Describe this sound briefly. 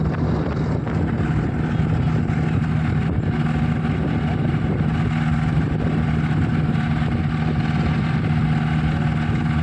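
Paramotor trike's engine and caged propeller running steadily at low throttle.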